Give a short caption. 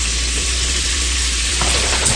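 Marinated chicken and vegetable kebabs sizzling steadily on the hot plate of an open George Foreman electric grill.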